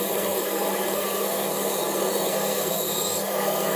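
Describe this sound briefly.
Bandsaw running with a steady hum, its blade cutting a curved paddle outline through an 8 mm blank laminated from ten layers of veneer.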